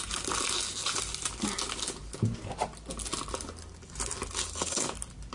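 Packaging crinkling and tearing as a perfume box is unwrapped by hand, in quick irregular crackles with one sharper snap about five seconds in.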